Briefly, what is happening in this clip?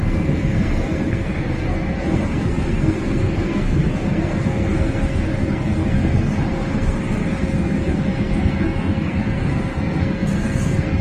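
Airliner cabin noise during descent: a steady rumble of jet engines and rushing air heard from inside the cabin.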